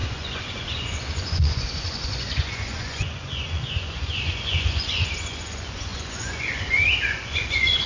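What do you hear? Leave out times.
A small forest stream running over mossy rocks, a steady rushing hiss.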